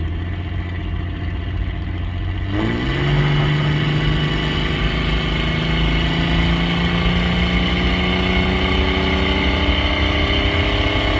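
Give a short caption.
Jeep Cherokee engine through a custom straight-up hood exhaust stack.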